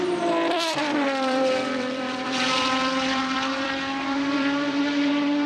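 The 5.9-litre V12 of an Aston Martin V12 Vantage GT3 race car running through a corner on an open exhaust. It drops in pitch about half a second in, then holds a steady note as the car pulls away.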